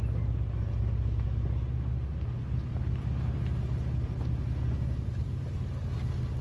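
Off-road utility vehicle's engine running steadily with a low drone, pulling a broken-down side-by-side on tow along a rocky trail, with a few faint clicks and knocks from the trail.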